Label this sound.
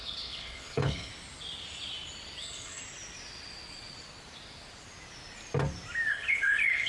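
birds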